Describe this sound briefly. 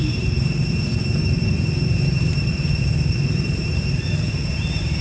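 A steady, high, unbroken insect drone over a low continuous rumble.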